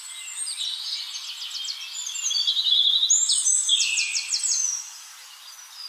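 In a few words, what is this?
bird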